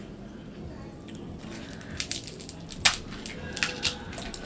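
Cooked crab leg shells being cracked and snapped apart by hand to get at the meat. It comes as a string of sharp cracks and clicks starting about two seconds in, the loudest one about halfway through.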